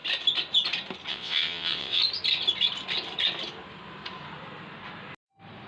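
Hand stitcher roller worked back and forth over a radial patch inside a tubeless tyre, pressing the patch down to bond it: a quick run of short squeaky strokes, about three a second. The strokes stop about four seconds in, leaving a steady low hum.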